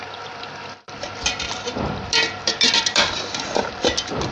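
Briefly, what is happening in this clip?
Boiled beef pieces tipped into hot oil and masala, sizzling steadily as they begin to fry.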